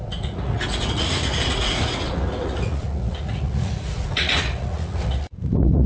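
A wooden glass-paned sliding door rattling along its track as it is pushed open, with a sharp clack about four seconds in. After a sudden cut near the end, gusty wind buffets the microphone.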